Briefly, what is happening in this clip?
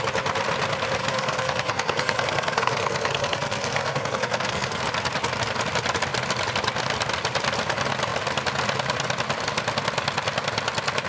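Several single-cylinder hot-bulb tractor engines of the Lanz Bulldog type running together, each with its steady, rapid popping exhaust beat, which blends into a continuous loud chugging.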